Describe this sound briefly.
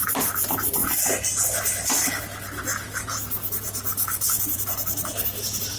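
Graphite pencil shading on sketchbook paper: faint, uneven scratching strokes, with a few sharper ticks.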